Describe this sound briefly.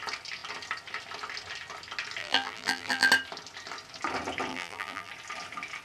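Chicken pieces deep-frying in hot oil, sizzling steadily, with repeated scrapes and knocks of a spoon against the pan as the fried pieces are lifted out.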